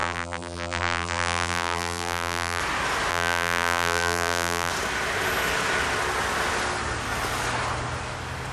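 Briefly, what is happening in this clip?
Street traffic.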